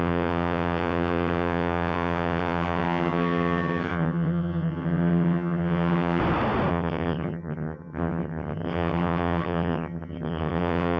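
RC plane in flight recorded by its onboard camera: loud wind rush over the microphone with the motor and propeller running. About three seconds in a steady motor tone comes through, drops in pitch about a second later, and fades out near the middle.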